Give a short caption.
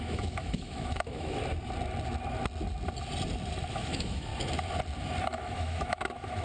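Stunt scooter wheels rolling fast over concrete and wooden ramp surfaces, heard from on board: a steady rolling rumble and hum with frequent knocks and clatter from bumps.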